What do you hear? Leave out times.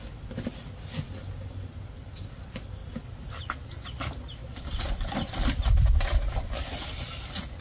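Scattered knocks and taps of bamboo and firewood being set on the stones of an earthen hearth.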